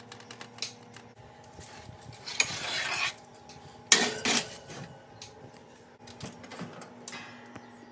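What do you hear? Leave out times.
Foil-lined metal baking tray scraping and clattering as it is slid back onto the oven rack.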